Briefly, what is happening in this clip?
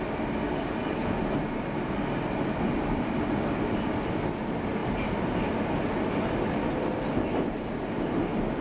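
Running noise inside a Moscow Metro 81-765.2 "Moskva" subway car travelling through a tunnel.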